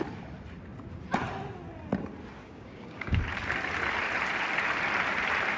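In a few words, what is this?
tennis ball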